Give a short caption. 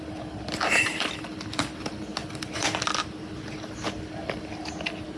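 A small cardboard cube box being handled and opened by hand: scattered rustles, scrapes and light taps of the flaps.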